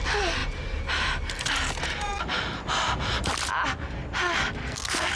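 A young woman gasping and crying out in pain, in a string of short, breathy gasps with brief strained vocal cries between them.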